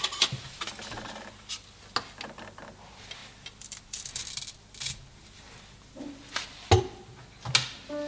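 Hands handling foam parts of a small model airplane: soft rubbing and scraping with scattered small clicks, and one louder knock late on.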